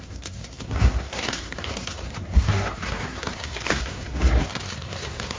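Hands squeezing and crushing crumbled gym chalk blocks: dry, crackly crunching and crumbling. Several dull thumps as the hands press down into the pile.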